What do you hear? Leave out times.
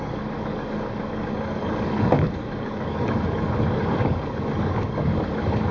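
Light aircraft's piston engine and propeller running steadily, heard from inside the cabin during a touch-and-go on snow.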